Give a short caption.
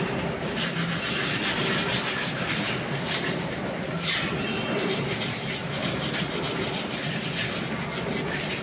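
Oil expeller (screw oil press) running.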